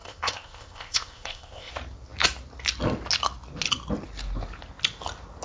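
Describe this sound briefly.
A person eating pizza close to the microphone: irregular bites and chewing, with many small crunchy, crackly clicks.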